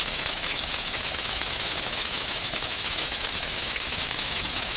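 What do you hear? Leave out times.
Small garden waterfall fountain splashing steadily into a pond.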